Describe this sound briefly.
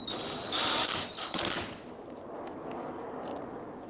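Bauer 20V cordless driver running briefly with a steady whine as it drives a screw into a plastic splash guard.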